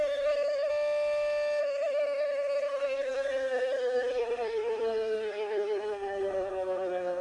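Fire siren holding a steady high note, then about two and a half seconds in starting to wind down, its pitch sliding slowly lower while the loudness pulses up and down.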